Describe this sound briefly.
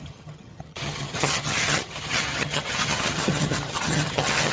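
Paper towel rustling and rubbing as a hand wipes a metal lever door handle.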